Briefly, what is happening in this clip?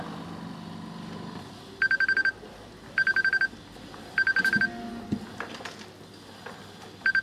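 Excavator engine running.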